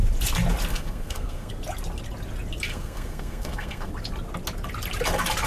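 Water dripping and trickling, with scattered small knocks over a steady low rumble.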